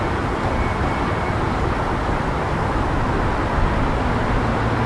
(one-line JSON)
{"title": "Puckey Ave, North Wollongong NSW, Australia - Monday Mornings at UOW Innovation", "date": "2018-05-14 10:50:00", "description": "Recording at the corner of Building 232 at the UOW innovation campus during a morning class.", "latitude": "-34.40", "longitude": "150.90", "altitude": "4", "timezone": "Australia/Sydney"}